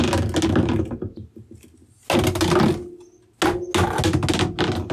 Sound effects > Objects / House appliances
Plastic bottle - Fall
A hard plastic bottle bounces on the ground. This sound can be used to toss a bottle into a recycling bin, and it works quite well. * No background noise. * No reverb nor echo. * Clean sound, close range. Recorded with Iphone or Thomann micro t.bone SC 420.